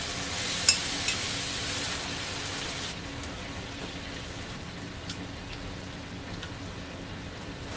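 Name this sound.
sizzling meat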